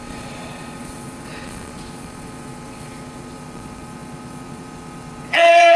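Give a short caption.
A steady electrical hum with no other activity for most of the time.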